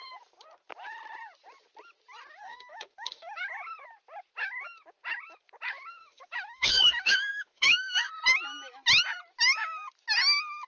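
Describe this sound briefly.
Puppy crying.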